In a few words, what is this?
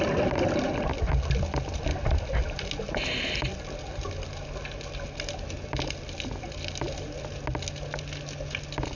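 scuba regulator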